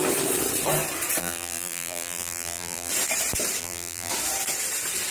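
Chicken pieces sizzling on an oiled stovetop grill pan over a low gas flame, a steady crackling hiss. There is a single sharp click about three seconds in.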